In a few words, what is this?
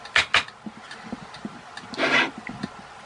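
clock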